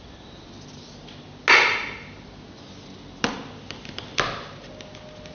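A sharp knock on a tabletop that rings briefly, followed by two lighter knocks about a second apart and a few faint ticks, as an aluminium drink can and a hand are moved about on the table.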